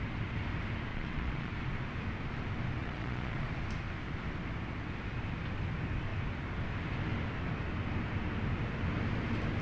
Fishermans Bothy, Isle of Mull, UK - Raging storm from inside bothy on Kilfinichen Bay
I awoke to the wonderful sound of a storm raging outside the bothy I was staying in, with the dying embers from the wood burning stove to keep warm it was a delight to listen to. Sony M10 boundary array.
11 November 2019, 05:24